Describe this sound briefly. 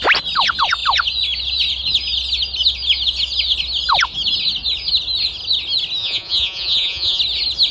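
A brood of young chicks peeping without a break: many high, short, falling peeps overlapping.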